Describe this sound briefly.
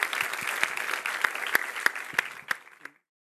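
Lecture-hall audience applauding, a dense patter of many hands clapping.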